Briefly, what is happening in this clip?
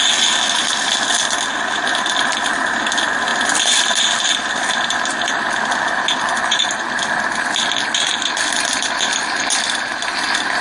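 Accucraft Ruby live-steam model locomotive under steam, hissing steadily, with scattered clicks and taps as its controls are worked.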